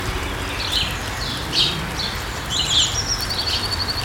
Harp Meadow Ln, Colchester, UK - An hour in the life of a bird-feeder 2019.
In my parents garden in Colchester it is full of wildlife, include great tits, blue tits, house sparrows, wood pigeons and doves, also the odd squirrel or two. In this recording I recorded early morning for about an hour, listening from inside recording over 100m of microphone cable. Had a few interesting sounds around the mic!